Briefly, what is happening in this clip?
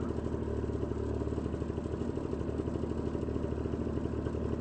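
Honda Gyro X (TD01) 49 cc two-stroke single-cylinder engine idling steadily.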